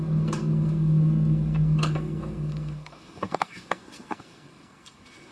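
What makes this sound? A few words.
hum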